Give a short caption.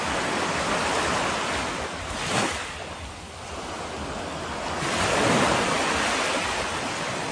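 Ocean surf on a sandy beach: waves break and wash up the shore.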